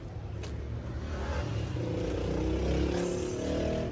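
A motor vehicle engine passing close by: a low rumble that grows louder through the middle, with its engine note rising a little, then eases off near the end.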